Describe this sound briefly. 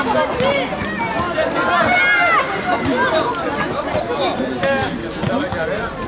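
Overlapping voices of spectators and young players talking and calling out over one another, with a few short sharp knocks scattered through.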